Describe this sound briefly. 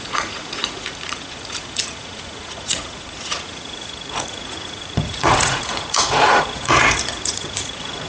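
Metal spoon clicking and scraping against an open tin can while scooping out canned ham, in irregular sharp clinks with short scrapes between, mixed with close-up chewing.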